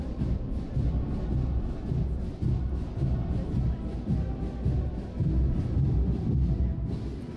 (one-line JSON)
{"title": "Plaza Avaroa, La Paz, Bolivia - Dia del Mar", "date": "2012-03-12 00:02:00", "description": "Dia del Mar", "latitude": "-16.51", "longitude": "-68.13", "altitude": "3562", "timezone": "America/La_Paz"}